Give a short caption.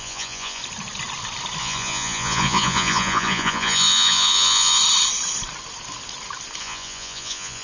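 Scuba diver breathing through a regulator underwater.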